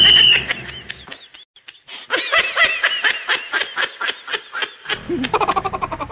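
A steady high tone for about a second, then high-pitched laughter: a fast string of short, squeaky rising-and-falling giggles.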